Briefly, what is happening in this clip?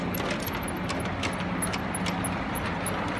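LGB garden-railway model locomotive running on its track: a steady low motor hum with irregular light metallic clicks from the wheels on the rails.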